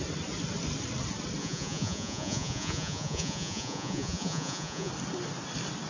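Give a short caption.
Steady outdoor background noise: a low rumble with a haze of wind, broken only by a few faint small clicks.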